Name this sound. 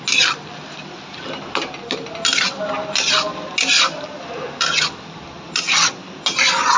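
spatula stirring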